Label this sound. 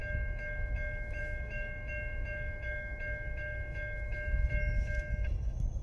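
crossing bell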